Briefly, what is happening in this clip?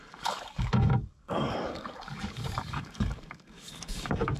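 Irregular knocks and clatter of a fishing rod and gear being handled against an aluminum boat's gunwale and deck.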